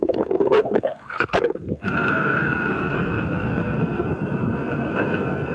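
Muffled underwater bubbling and crackling for about two and a half seconds, then a sudden switch to the steady drone of a boat at sea, with two constant tones over a rushing hiss.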